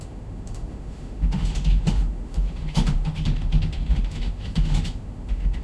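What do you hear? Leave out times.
Computer keyboard typing, faint: a few scattered clicks.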